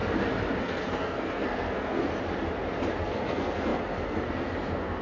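EMD GP38-2 and GP38-3 diesel-electric locomotives rolling slowly past with their engines running, a steady, heavy rumble mixed with wheel and rail noise.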